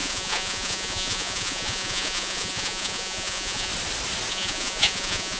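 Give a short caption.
Steady hiss from the microphone and room.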